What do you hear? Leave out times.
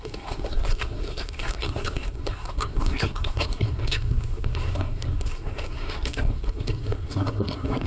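Close-miked eating sounds: chewing and crunching of raw green vegetables, rice and spicy beef with young jengkol, with many short sharp mouth clicks throughout.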